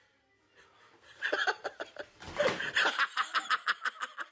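A woman laughing hard in quick repeated 'ha-ha-ha' sounds, starting about one and a half seconds in after a quiet moment.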